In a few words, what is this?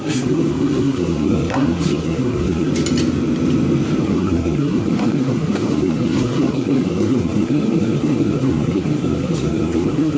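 belt grinder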